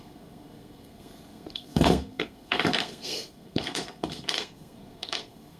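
Hard plastic Genius Star puzzle pieces clicking and clattering as they are handled and set down on a hard floor: a string of short, sharp knocks, the loudest about two seconds in, the last a little past five seconds.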